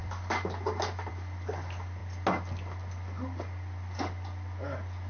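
Knocks and clatter of bench equipment being handled and moved, with one sharp, loud knock about two seconds in, over a steady low hum.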